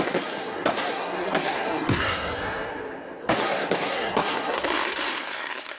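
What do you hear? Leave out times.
Consumer artillery shells from a TRIAD (BIG) kit bursting overhead one after another.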